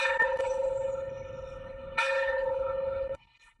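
Church bell rung by hand with a rope, struck twice about two seconds apart, each stroke ringing on with a steady tone. The ringing is cut off suddenly near the end.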